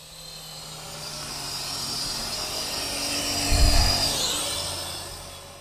Sound effects > Objects / House appliances
AERORadio-Blue Snowball Microphone, CU Helicopter, RC, Fly By Nicholas Judy TDC
An RC helicopter flying by.